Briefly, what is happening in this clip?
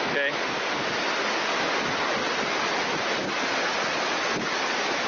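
Waterfall cascading down a rock cliff: a steady, loud rush of falling water.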